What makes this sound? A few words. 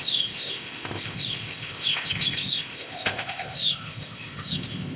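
songbird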